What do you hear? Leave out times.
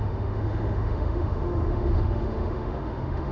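A car driving on a wet road: a steady low rumble of engine and tyre noise, with the engine note drifting gently up and down and a few light clicks.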